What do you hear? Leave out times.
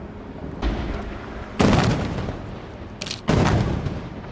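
Aerial firework shells bursting overhead: about a dozen sharp booms, some in quick pairs, each trailing off in an echoing rumble.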